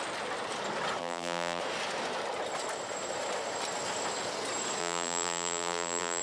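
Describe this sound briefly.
A gravity-run train of narrow-gauge slate wagons rolling past with no locomotive: a steady rumble and clatter of iron wheels over the rail joints.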